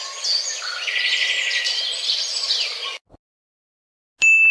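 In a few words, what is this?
bird; ding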